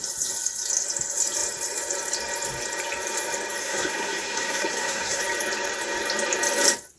Sound effects > Human sounds and actions
Someone urinating in a toilet.